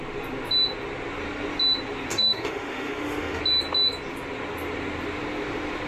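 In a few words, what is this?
induction cooker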